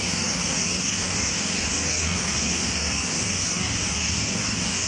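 Steady outdoor background noise: an even high hiss over a low rumble, with no distinct events standing out.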